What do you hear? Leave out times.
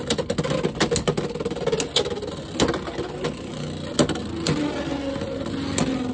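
Two Beyblade X spinning tops, Wyvern Gale and Drawn Dagger, whirring in a clear plastic stadium and clacking sharply again and again as they collide.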